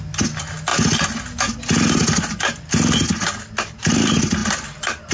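Old Robin small petrol engine running, revving up in short bursts about once a second and dropping back to a low idle between them.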